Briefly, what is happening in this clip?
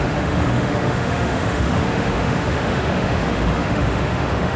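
Steady hum and rush of Shinkansen trains standing at a station platform, including the air-conditioning units of a stopped 500 series train.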